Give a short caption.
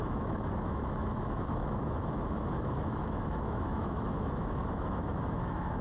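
Locost race car's engine pulling hard on track, heard from the open cockpit under heavy wind and road noise.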